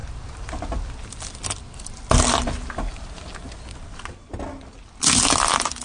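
A car tyre rolling over and crushing things on asphalt: a sharp crack about two seconds in, then a loud crunch lasting just over half a second near the end.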